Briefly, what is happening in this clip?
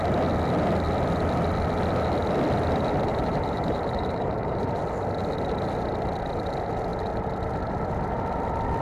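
Go-kart engine running at speed, heard from on board, its pitch slowly rising and falling through the lap, over a steady dense rush of noise.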